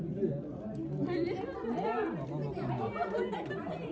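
A crowd of people talking over one another: overlapping chatter in a large room, busier from about a second in.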